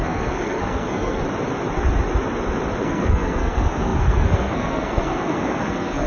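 Gediz river rushing over rocks in shallow rapids, a steady white-water rush, with wind now and then buffeting the microphone in low rumbles.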